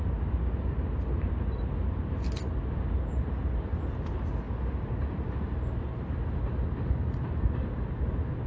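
Freight train rolling across a bridge in a steady low rumble of cars on the rails, with one brief sharp click about two seconds in.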